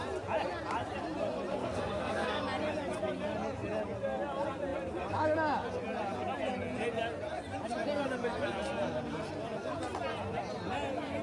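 Chatter of a large crowd of spectators, with many voices talking and calling out over one another. One voice rises louder about five and a half seconds in.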